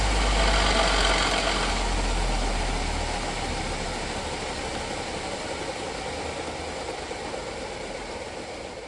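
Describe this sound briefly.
Electric grinder running with a steady hum.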